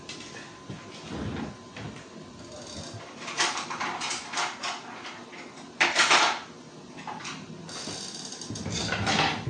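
Handling noises: irregular bursts of rustling and crinkling, the loudest about six seconds in, with a short spell more near the end.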